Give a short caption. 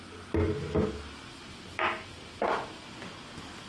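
A series of separate sharp knocks and clinks from hard objects being handled, about eight in all.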